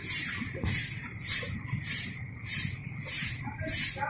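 Pen writing on paper: soft scratching strokes, a bit under two a second, with one light click about a second in.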